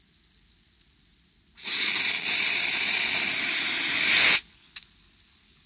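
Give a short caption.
Soap-like foam bubbles fizzing and crackling softly as they pop, with scattered tiny pops.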